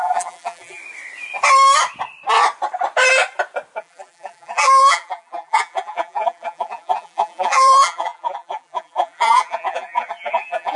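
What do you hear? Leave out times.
Hens clucking rapidly and continuously.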